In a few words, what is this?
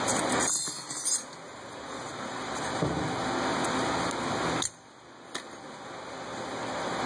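brake clips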